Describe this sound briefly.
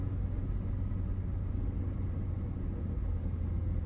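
Car driving on a road: a steady, low rumble of engine and tyre noise that holds even throughout.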